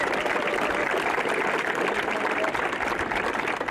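Crowd applauding.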